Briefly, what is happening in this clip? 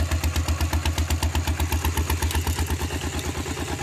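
Single-cylinder diesel engine of a two-wheel walk-behind tractor pulling a plow, running under load through a loud open exhaust pipe.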